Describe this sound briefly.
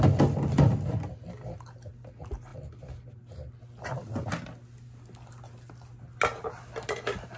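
A plastic pet food storage bin being handled and a hand scooping through the dry dog food inside.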